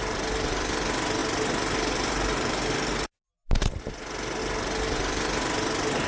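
Steady noise with a faint hum from a club's stage sound system and room, cut off sharply about two and a half seconds in and back after half a second with a sharp pop. Near the end a few electric guitar notes begin.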